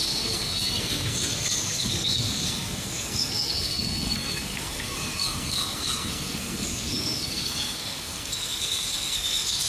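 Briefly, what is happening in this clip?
Rain falling on a forest stream and the surrounding leaves.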